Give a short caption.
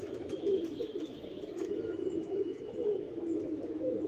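Banarasi domestic pigeons cooing without a break, their low rolling calls overlapping, with a few faint clicks.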